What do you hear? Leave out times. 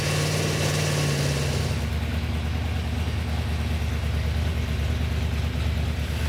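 Rebuilt Pontiac 389 V8 with Tri-Power triple two-barrel carburetors running on an engine test stand.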